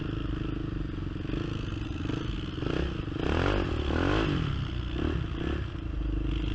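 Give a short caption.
Polaris Sportsman XP 1000 ATV's twin-cylinder engine running under way, its revs rising and falling again and again as the throttle is worked over uneven ground.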